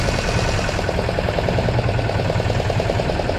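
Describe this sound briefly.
Fishing boat's engine running steadily, a continuous low drone with an even pulse.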